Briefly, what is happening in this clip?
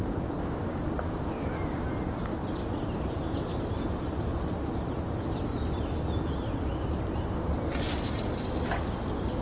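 A fishing rod being cast.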